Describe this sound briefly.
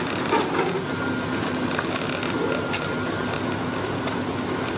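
Locomotive running along the track: a steady hum with wheel-on-rail and wind noise.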